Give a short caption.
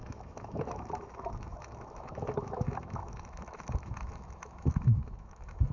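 Underwater sound at a freediver's camera: muffled water washing and gurgling with irregular low thumps.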